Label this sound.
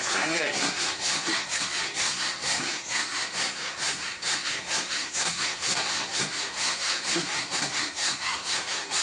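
hand saw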